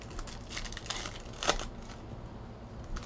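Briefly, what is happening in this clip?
Trading-card pack wrappers being torn open and crinkled by hand: scattered rustles and tears with small clicks.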